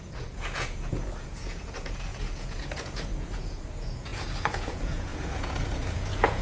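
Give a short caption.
Scissors cutting through a sheet of paper: a string of snips with paper rustling as the sheet is turned.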